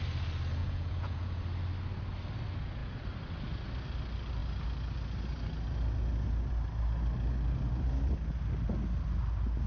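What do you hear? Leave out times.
Street traffic: the continuous engine rumble and tyre noise of passing road vehicles.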